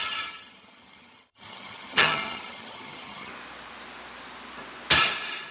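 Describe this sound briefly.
Loaded barbell set down on a wooden lifting platform during deadlift reps.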